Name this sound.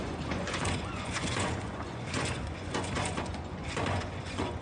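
train wheels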